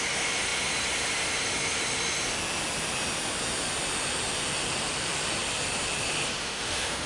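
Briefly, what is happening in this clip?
Electric angle grinder with a cutoff wheel cutting a keyway into a steel shaft: a steady high whine over a hiss of grinding.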